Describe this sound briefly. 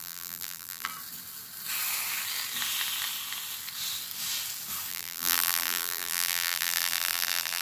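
Capsicum pieces and a patty sizzling in oil on a flat iron griddle, with a steel spatula scraping and tapping against the pan now and then.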